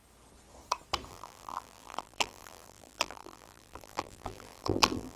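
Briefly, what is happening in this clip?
Rolling pin working a sheet of dough on a wooden workbench: faint, irregular clicks and light knocks.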